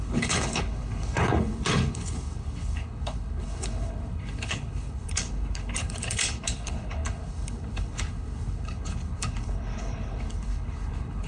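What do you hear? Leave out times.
Plastic and metal parts of a laser printer fuser unit handled and fitted by hand: scattered clicks, taps and small rattles.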